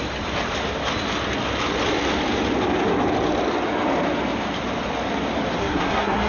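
Wind buffeting the microphone over choppy water, a steady rushing noise that swells about two and a half to three and a half seconds in and again near the end.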